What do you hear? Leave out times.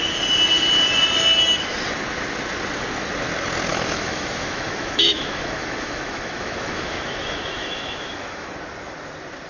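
Motorcycle riding through traffic: steady engine, road and wind noise on the helmet microphone, with two vehicle horn honks.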